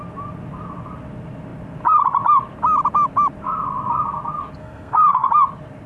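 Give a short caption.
Zebra dove (perkutut) cooing over and over.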